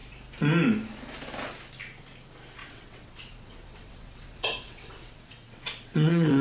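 A man tasting food with his mouth closed: a short hummed "mm" about half a second in, a single clink of a fork on a plate past the middle, then a longer hummed "mmm" with a wavering pitch near the end.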